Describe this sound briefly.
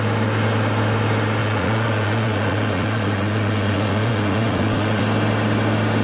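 Komatsu GD505A motor grader's diesel engine running with a steady low drone.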